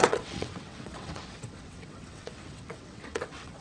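Six-week-old puppies scuffling over a plastic baby toy piano, with a cluster of soft rustles and knocks in the first second and a few faint plastic clicks from the keys later on.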